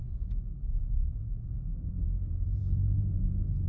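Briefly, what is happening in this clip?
Vehicle engine and tyre rumble on a snow-packed road, heard from inside the cabin: a steady low drone.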